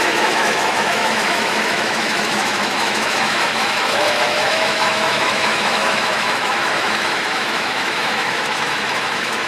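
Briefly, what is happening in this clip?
HO-scale Erie Triplex model's ESU LokSound decoder sound through its onboard speaker.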